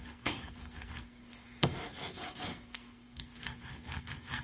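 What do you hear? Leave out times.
An ink brayer rolling and rubbing over a carved wooden relief in repeated strokes, mixed with scattered clicks and knocks. A faint steady hum runs underneath.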